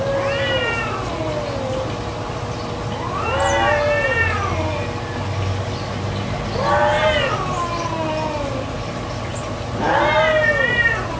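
Domestic cats yowling at each other in a territorial standoff before a fight: about four long, wavering caterwauls, one after another with short lulls between.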